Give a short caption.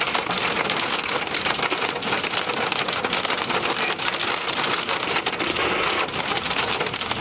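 Hail and heavy rain pelting a moving vehicle's roof and windshield, heard from inside the cab: a dense, steady clatter of countless small impacts.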